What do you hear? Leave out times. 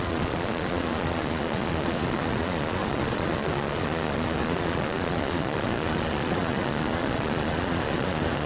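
Niagara River rapids rushing through the gorge: a steady, unbroken rush of white water.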